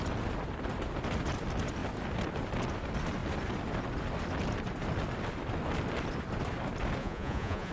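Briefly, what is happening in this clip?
Passenger train coach running at about 80 km/h, heard from an open doorway: a steady din of wheels on the rails.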